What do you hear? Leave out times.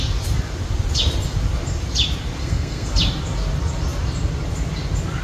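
A small bird chirping.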